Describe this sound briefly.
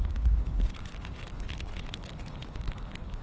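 Birch bark and small kindling crackling and snapping as a freshly lit fire catches, over a steady hiss.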